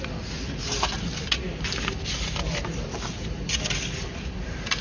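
Plastic CD jewel case being handled and opened, giving a series of sharp clicks and taps over a steady low background rumble.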